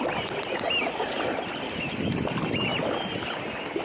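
A flock of birds flying up off the shore, giving many short, high calls, scattered several times a second, over a steady wash of water and wind noise.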